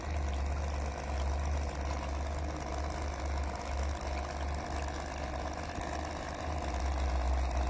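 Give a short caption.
Model air boat's small electric motor running steadily as it spins the plastic propeller, with a low wind rumble on the microphone.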